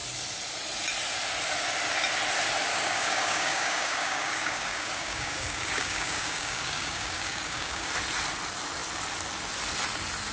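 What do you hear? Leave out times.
Beef short ribs sizzling as they fry in very little oil in a hot enamelled cast-iron pot, turned with a wooden spoon.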